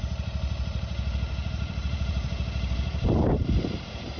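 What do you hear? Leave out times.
A piggyback forklift's engine running as it moves a portable shed, with repeated clanks and knocks over the low engine hum.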